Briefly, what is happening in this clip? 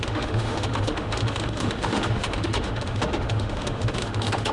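Hailstones and rain striking the roof and hood of a moving vehicle: a dense, irregular patter of sharp clicks and knocks over a steady low road hum.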